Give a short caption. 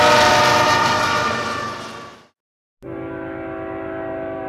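Diesel freight locomotive horn: a couple of short blasts.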